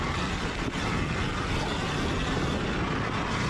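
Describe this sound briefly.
Sur-Ron Ultra Bee electric dirt bike ridden over a rough, rocky dirt track: steady wind rush on the bike-mounted camera mixed with tyre noise and rattling from the chassis. There is no engine sound, only the near-silent electric drive.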